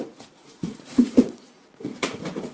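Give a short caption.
English Springer Spaniel ripping and chewing a cardboard box, tearing and crunching sounds coming in irregular bursts with short pauses between them.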